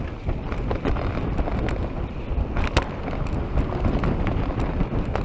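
Wind rushing over an action camera's microphone on a fast mountain-bike descent, with the tyres rolling on a dirt trail and sharp clatters from the Kellys Swag enduro bike as it rattles over bumps, the loudest about three seconds in.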